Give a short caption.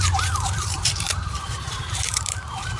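Thin, dry poplar bark being torn and shredded by hand into tinder: a run of crackling rips.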